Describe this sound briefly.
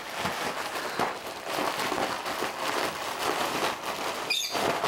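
Chihuahua biting and shaking a foil (Mylar) balloon: continuous loud crinkling and crackling of the foil, full of sharp clicks, with brief high squeaks now and then.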